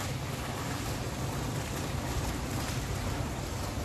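Fountain jet of water falling and splashing steadily into a tiled pool, an even rushing noise.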